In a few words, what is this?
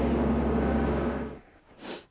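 tractor engine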